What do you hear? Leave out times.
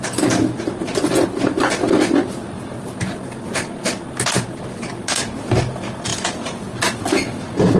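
Plastic housing and internal parts of an opened hand mixer being handled.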